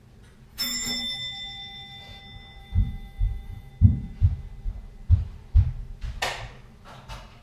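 A single bell-like ding chimes about half a second in and fades over roughly two seconds. Heavy footsteps then thud across the floor for a few seconds, followed by several sharp rustling and knocking noises.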